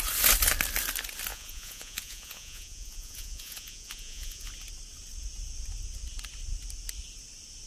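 Footsteps crunching on dry leaf litter and mulch, dense in the first second and a half, then scattered crackles, over a steady high insect drone.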